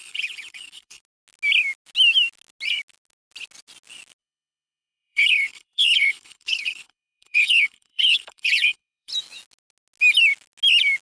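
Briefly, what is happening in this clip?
A small bird chirping: short, sharp calls, often in quick pairs or clusters, repeated with brief pauses.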